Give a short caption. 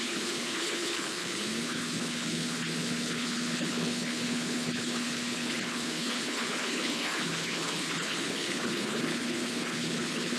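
Mock emergency alarm.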